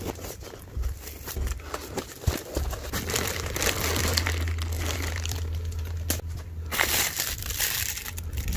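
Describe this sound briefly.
Cardboard box being unpacked by hand: packing tape tearing, plastic wrap crinkling and cardboard flaps rustling, with a few sharp knocks as parts are handled.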